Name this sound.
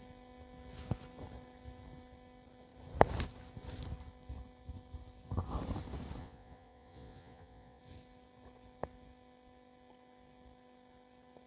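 hum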